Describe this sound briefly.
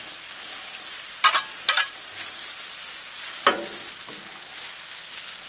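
Sliced steak, peppers and onions sizzling on a Blackstone flat-top griddle, with a steady frying hiss. Metal spatulas clack and scrape against the steel cooktop as the food is stirred.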